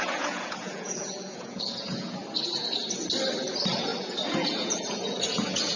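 Indoor basketball game in a large echoing gym: scattered short, high-pitched squeaks and clicks, typical of sneakers on the court, with a few thuds and faint voices.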